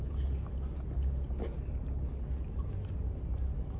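Grapes being chewed: faint, scattered clicks and smacks of eating over a steady low hum.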